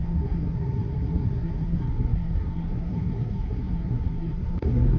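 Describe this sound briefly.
Boeing 787-8 cabin noise in cruise: a steady low rumble of engines and airflow.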